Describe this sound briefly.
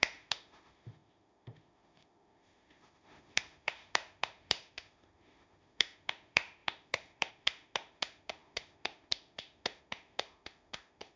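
Hands patting corn masa into tortillas.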